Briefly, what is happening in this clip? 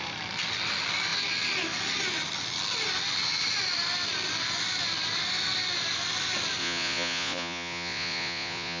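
Electric car polishing machine with a foam pad running on car paint, spreading cutting compound over a door panel at low speed.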